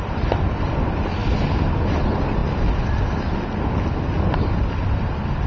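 Wind buffeting the microphone: a steady low rumbling noise.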